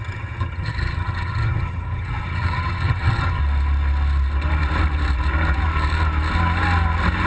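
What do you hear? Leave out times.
Dirt bike engine running at low, steady revs while riding slowly over rock.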